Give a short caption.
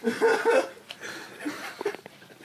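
Weimaraners nosing about, with rustling and scattered clicks from the dogs moving and the phone being handled.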